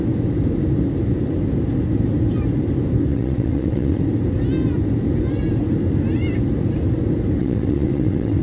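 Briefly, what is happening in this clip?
Steady jet-engine and airflow rumble inside the cabin of an Airbus A320-family airliner, heard beside the wing and engine during the descent to land.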